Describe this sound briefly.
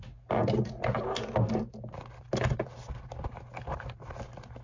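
A leather shoulder bag being handled and packed with small items on a wooden desk: irregular knocks, clicks and rustles as things are set down and slipped into the bag.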